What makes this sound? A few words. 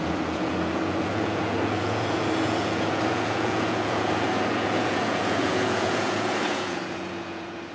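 tractor engine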